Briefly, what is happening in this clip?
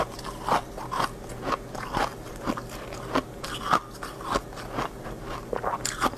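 Freezer frost being bitten and chewed.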